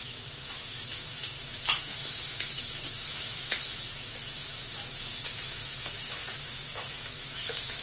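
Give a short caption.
Slices of meat sizzling on an electric tabletop yakiniku grill, a steady hiss, with occasional light clicks of tongs on the grill plate.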